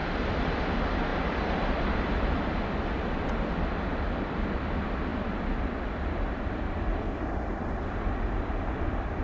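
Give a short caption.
Emirates Airbus A380's four jet engines climbing out after takeoff and passing overhead.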